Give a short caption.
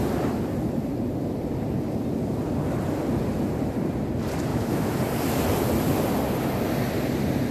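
Small ocean waves breaking and washing up a sandy beach.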